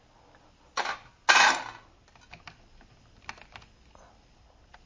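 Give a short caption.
Irregular clicks, taps and rattles of hand tools and small electrical parts being handled while a transfer switch is rewired.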